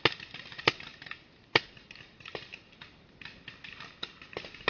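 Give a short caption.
Paintball markers firing in the distance.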